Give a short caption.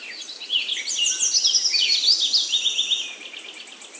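Birds singing and chirping.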